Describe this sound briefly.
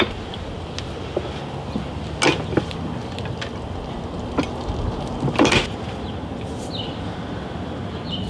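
Clicker press cutting leather with a cutting die: a few light clicks and knocks as the die is set down on the cutting board.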